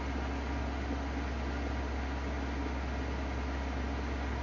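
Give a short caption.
Self-loading concrete mixer's diesel engine running steadily, heard from inside the cab, while the machine draws water into its tank.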